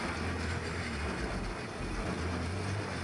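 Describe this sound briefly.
Steam road roller built by Hermann Hillmann of Bramsche, running as it drives slowly over a gravel road, with a steady low rumble.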